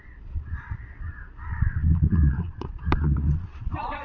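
Crows cawing over and over, with wind rumbling on the microphone. A sharp crack about three seconds in.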